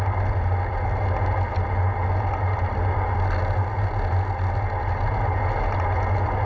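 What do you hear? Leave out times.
Steady wind rumble and rolling road noise picked up by a handlebar-mounted GoPro Hero 4 on a bicycle riding along wet pavement, with a couple of faint clicks from bumps.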